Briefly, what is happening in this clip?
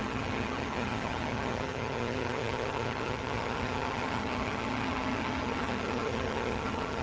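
Seibu 2000 series electric train running, heard from inside the car: the traction motor and gear whine climbs in pitch as the train picks up speed, over a steady rumble of wheels on rail.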